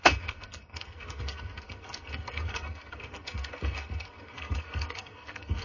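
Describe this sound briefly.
Addi Express King Size circular knitting machine cranked slowly by hand while cotton yarn is cast on: a continuous run of plastic clicks and clatter from the needle ring, with soft low knocks.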